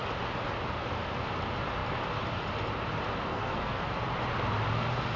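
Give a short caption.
Steady rush of a thunderstorm downpour over a city, mixed with the hiss and hum of traffic on wet streets.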